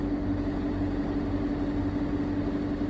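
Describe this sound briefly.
Scania R580's V8 engine running with the JOAB hook-lift's hydraulics working, giving a steady hum with a held tone as the hook arm moves.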